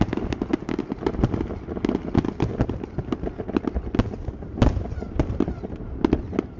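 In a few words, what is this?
fireworks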